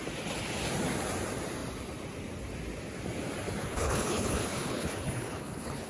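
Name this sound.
ocean waves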